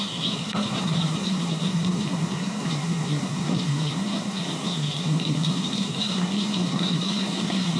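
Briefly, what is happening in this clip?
Wetland ambience: a steady high-pitched trilling chorus of calling frogs and insects, with a low hum beneath.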